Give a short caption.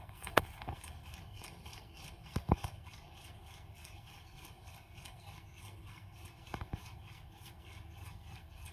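Several vintage 1960s–70s mechanical wind-up alarm and table clocks ticking at once, their ticks overlapping into a quiet, rapid, even patter, with a few louder knocks scattered through.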